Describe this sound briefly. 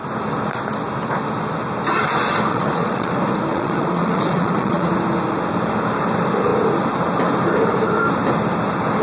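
Steady vehicle engine and machinery noise, as from idling trucks and ground equipment, with a few sharp knocks and clanks scattered through.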